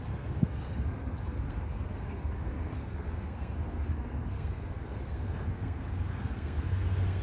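Steady low rumble of road traffic, swelling near the end as a vehicle draws closer.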